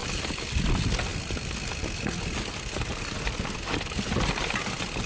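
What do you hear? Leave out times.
Mountain bike descending a rough woodland singletrack: a steady rumble of the tyres over dirt and stones, with many short knocks and rattles from the bike.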